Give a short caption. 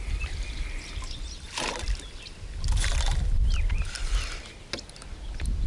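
Water splashing and sloshing in the shallows at the bank as a landing net is dipped in to land a hooked carp.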